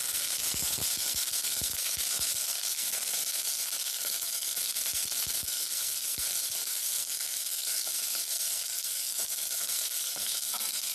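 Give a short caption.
Garlic sizzling in hot oil in a stainless steel pot.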